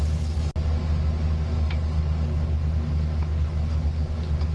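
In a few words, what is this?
frying food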